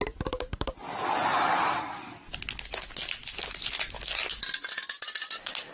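Close-miked ASMR trigger sounds: long fingernails tapping on a plastic bottle held at the microphone. A fast run of taps comes first, then a soft hiss for about a second and a half, then quicker, irregular tapping and crinkling.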